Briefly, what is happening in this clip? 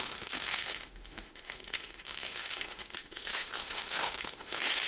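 Foil wrappers of 2019-20 SP Authentic hockey card packs crinkling in irregular bursts as the packs are torn open and handled.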